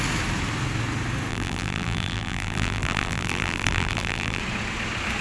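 Steady background noise with a low rumble and hiss, with a few faint clicks between about two and five seconds in.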